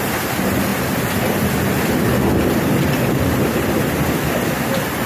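Heavy rain pouring steadily, with a rolling rumble of thunder that swells to its loudest about halfway through and then fades back into the rain.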